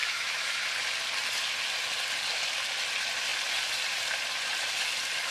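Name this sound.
frying meat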